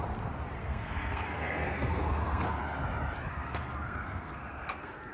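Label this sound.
vehicle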